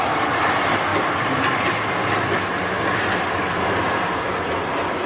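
A tram passing along the street: steady rolling noise of steel wheels on rails, which starts abruptly and eases slightly toward the end.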